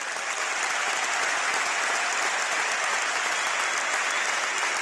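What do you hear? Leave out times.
Football stadium crowd breaking into applause after a minute's silence.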